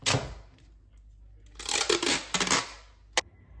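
Clear mailing tape pulled from a handheld dispenser and torn off: a short rip just after the start and a longer run of ripping about two seconds in, then a single sharp click near the end.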